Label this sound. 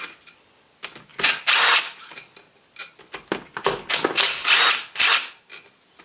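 ratchet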